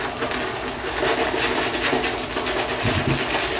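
Silvertip badger shaving brush swirling lather on a stubbled face and neck: a faint, soft scratching with a few slightly louder strokes.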